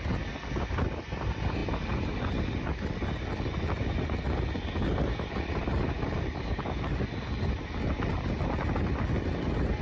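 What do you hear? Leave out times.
Strong wind buffeting the microphone over the steady rumble of a moving vehicle, with many small knocks and rattles throughout.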